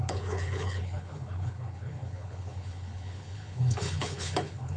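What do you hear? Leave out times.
A metal spoon clinks against a small metal pot of broth on a gas stove a handful of times as the broth is scooped for tasting.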